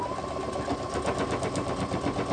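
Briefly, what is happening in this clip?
Baby Lock sewing machine stitching through a thick cotton webbing strap and fabric: the motor whine rises quickly as it gets up to speed.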